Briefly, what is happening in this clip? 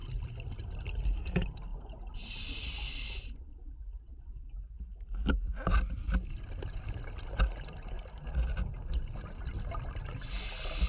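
Scuba regulator breathing underwater.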